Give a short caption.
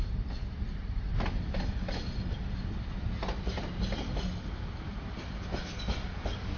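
An EN57 electric multiple unit rumbles as it pulls away along the platform.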